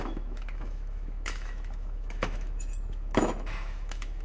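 Metal tow rigging being handled: about five sharp clanks and clinks a second or so apart, the loudest a little past the middle with a short metallic ring. A steady low hum runs underneath.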